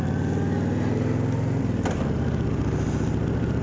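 Honda VTX 1300R's V-twin engine running as the motorcycle rides at low speed in city traffic. Its note changes about two seconds in, with a brief click.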